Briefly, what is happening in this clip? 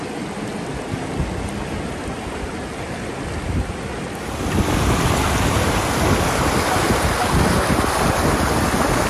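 Shallow mountain river rushing over rocks and small rapids, a steady wash of water noise with some wind rumble on the microphone.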